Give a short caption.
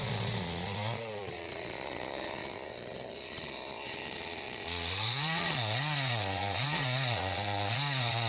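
Petrol chainsaw pull-started.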